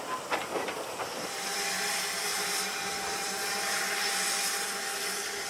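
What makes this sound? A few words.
steam locomotive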